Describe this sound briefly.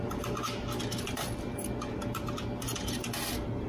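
Commercial Maytag top-loading washer just started: a steady hum with irregular light clicks and clatter.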